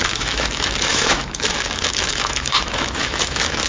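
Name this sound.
plastic bag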